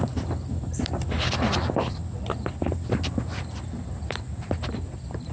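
Sharp clicks and knocks, roughly one a second, over a steady low hum.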